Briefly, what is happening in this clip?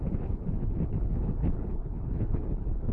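Steady wind rushing over the microphone of a moving motorcycle at road speed, with the bike's road and engine noise blended underneath.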